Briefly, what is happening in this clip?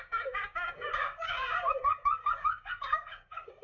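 A man laughing hard and continuously.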